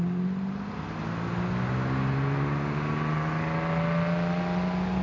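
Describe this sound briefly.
Sports car engines accelerating hard one after another, a Ferrari 308's V8 and a classic Porsche 911's flat-six. Each engine's pitch climbs and drops back through several upshifts.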